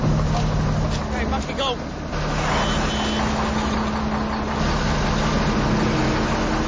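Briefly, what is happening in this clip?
A heavy vehicle engine running steadily. Its note steps up and down a few times as the revs change.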